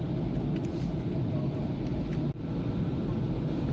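Steady cabin noise of a Boeing 737NG in flight: the rumble of its CFM56-7B engines and the airflow, heard from a window seat, with most of the sound low in pitch. The sound dips out for an instant about two and a half seconds in.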